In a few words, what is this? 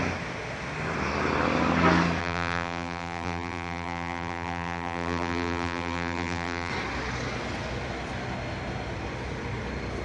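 truck engine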